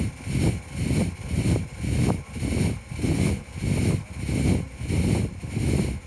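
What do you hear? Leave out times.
Electric fog machine running and pumping out fog.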